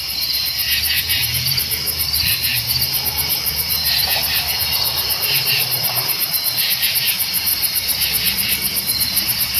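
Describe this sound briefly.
Night chorus of crickets and other insects: steady, rapid pulsing chirps, with a faint low rumble at times underneath.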